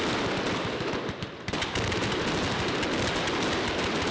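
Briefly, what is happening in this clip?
Fireworks batteries firing volleys of shots and bangs in rapid succession.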